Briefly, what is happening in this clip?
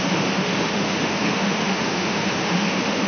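Shallow rocky stream rushing over and between boulders, a steady, even rushing of water.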